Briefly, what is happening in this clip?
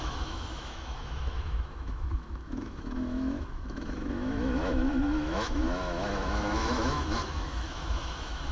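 Dirt bike engine being ridden hard, revving up and falling back again and again as the throttle is worked over rough ground.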